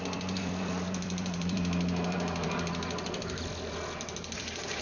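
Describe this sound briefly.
Impact lawn sprinkler ticking rapidly and steadily as it sprays, its jet chattering.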